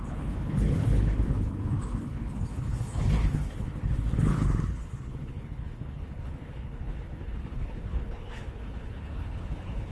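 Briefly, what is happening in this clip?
Cars driving past on a city street.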